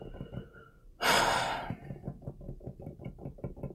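A man sighs once, about a second in: a single breath pushed out for under a second. Faint, even ticking, several ticks a second, runs underneath.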